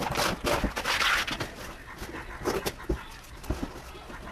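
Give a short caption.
Cardboard shipping box being handled and picked open: mostly quiet.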